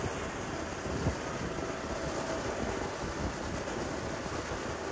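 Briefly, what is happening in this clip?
Diesel engines of heavy road-construction machinery running steadily, a continuous mechanical rumble and clatter.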